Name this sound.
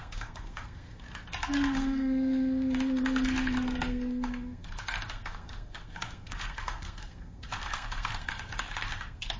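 computer keyboard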